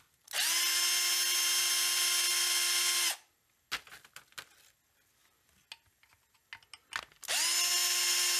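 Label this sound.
cordless drill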